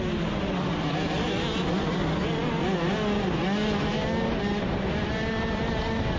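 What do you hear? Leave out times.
Shifter kart engine at racing speed, heard on board, its pitch climbing and dropping over and over as it accelerates, shifts and slows through the corners.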